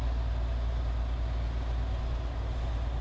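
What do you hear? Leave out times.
MAN TGX 470 truck's straight-six diesel droning steadily while driving, heard inside the cab, with road noise.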